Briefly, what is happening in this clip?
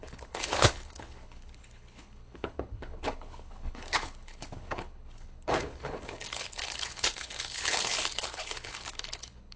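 Trading-card packaging being torn open and crinkled by hand, after a stretch of small handling clicks.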